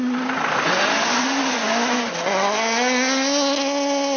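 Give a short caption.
Rally car engine revved hard through a corner on a loose dirt stage, its pitch climbing and dropping again and again with gear changes and throttle lifts. The first car is a Suzuki Ignis S1600.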